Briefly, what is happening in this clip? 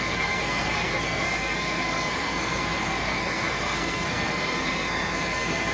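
Heavy engine running steadily.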